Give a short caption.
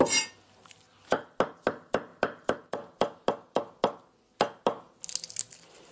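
Cleaver chopping straw mushrooms on a thick round wooden chopping block.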